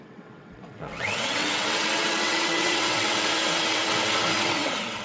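Small high-speed rotary tool spinning up about a second in, then running steadily with a high hiss and whine as it cuts into a circuit board to trim its width. It winds down near the end.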